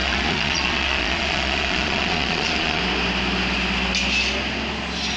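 JCB tracked excavator's diesel engine running steadily as the machine swings its boom and works soil, a continuous low hum.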